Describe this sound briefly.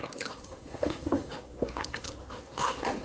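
Close-miked eating: biting and chewing with crisp crunches, clicks and wet mouth sounds, as a man eats rice and curry by hand and crunches raw onion.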